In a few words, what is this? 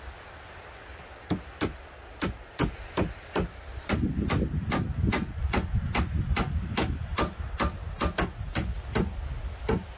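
hammer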